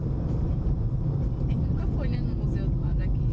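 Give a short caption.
Steady low rumble of road and engine noise inside the cabin of a moving Ford Focus 2.0 hatchback.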